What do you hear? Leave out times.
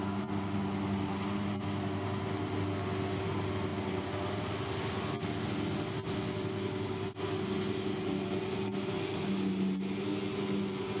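Diesel engines of silage machinery (John Deere tractors and a forage harvester) running steadily, with several steady engine tones and a higher whine throughout.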